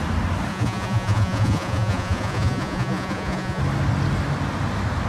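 Low, steady engine rumble mixed with wind noise on the microphone; a steady low hum comes in about half a second in and stops near the end.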